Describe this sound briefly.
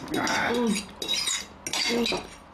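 Metal forks clinking and scraping against plates in irregular taps throughout.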